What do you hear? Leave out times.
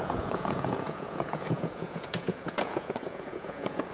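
Skateboard rolling over stone paving slabs, a steady wheel rumble broken by many sharp clacks as the board strikes the ground during flatground tricks.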